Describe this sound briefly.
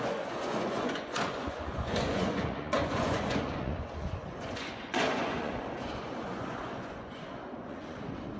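Skateboard wheels rolling over concrete and asphalt, with several sharp clacks of the board hitting the ground.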